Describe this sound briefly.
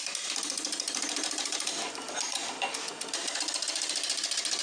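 Wooden bowl blank spinning on a Delta wood lathe while a hand-held turning tool cuts into it: a loud, fast, regular rattling scrape.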